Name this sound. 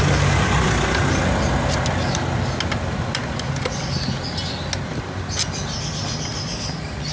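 pliers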